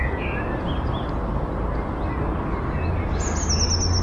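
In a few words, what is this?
birds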